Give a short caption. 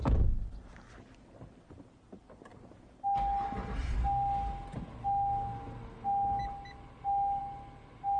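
A car door shuts with a thud.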